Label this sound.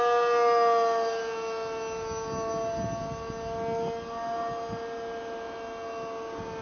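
model airplane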